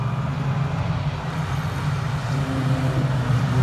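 Engines of several banger racing cars running hard as they lap the oval, a steady mixed drone that grows louder near the end as cars pass close by.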